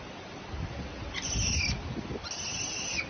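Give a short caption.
Steady rushing of a mountain stream. It gives way to a string of about a dozen short, high-pitched calls from Japanese macaques (snow monkeys) at a hot spring.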